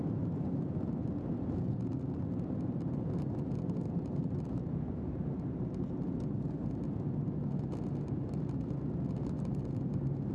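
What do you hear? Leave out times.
Steady engine drone and road noise of a car, heard from inside the cabin while driving.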